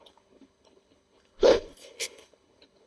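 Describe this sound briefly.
A person eating crisp fried chicken (karaage).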